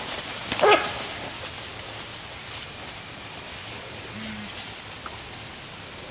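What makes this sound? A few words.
dog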